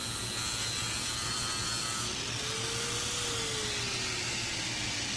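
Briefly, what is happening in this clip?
Electric grinder running against the fibreglass hull, grinding through the gel coat down to bare glass: a steady whine and rasp that starts just after the opening.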